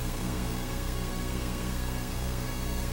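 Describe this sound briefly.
Steady electrical hum with hiss and nothing else: the noise floor of a silent film transfer that has no sound of its own.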